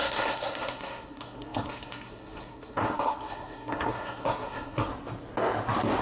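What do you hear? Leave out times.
Trading card packs being torn open and the cards handled: wrappers crinkling, cards sliding and slapping onto stacks, and cardboard being handled. It comes as a string of short rustles and clicks.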